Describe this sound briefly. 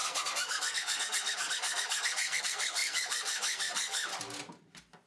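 Drum improvisation on a drumhead.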